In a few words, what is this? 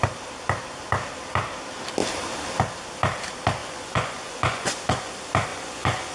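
wood striking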